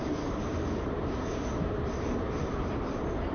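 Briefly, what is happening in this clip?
Metro train running on the track, heard from inside the car.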